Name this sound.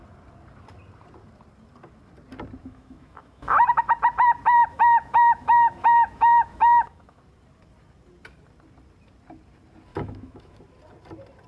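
dove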